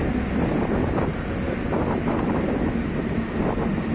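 Busy railway station ambience: a steady low rumble with wind buffeting the phone's microphone and faint sounds of the crowd.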